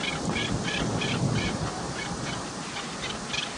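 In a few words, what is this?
partridge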